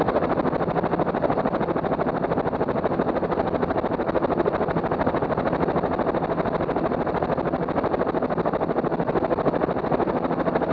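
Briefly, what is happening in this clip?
Small multirotor drone's motors and propellers humming steadily, picked up by its onboard camera: an even rush with a few steady tones held throughout.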